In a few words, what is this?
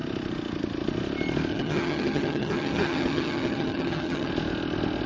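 motorcycle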